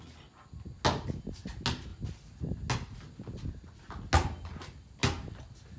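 Basketball bouncing on a tiled floor and hitting the hoop's backboard: about six separate hard impacts, roughly a second apart.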